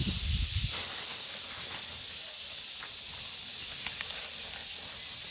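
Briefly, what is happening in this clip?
Outdoor ambience: a steady high hiss throughout.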